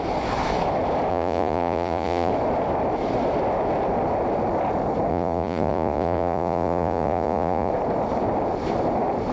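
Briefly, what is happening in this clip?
Steady wind rush over a GoPro's microphone on a Honda CBR600RR motorcycle riding at road speed.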